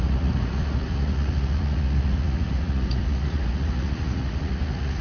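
Steady wind noise: a low rumble with an even hiss over it.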